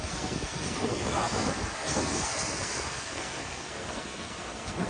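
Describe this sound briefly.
Small waves washing onto a sandy beach, with wind buffeting the microphone in uneven gusts.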